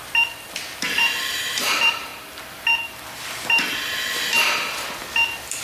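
Operating-theatre patient monitor beeping a short tone with each heartbeat, evenly a little more than once a second.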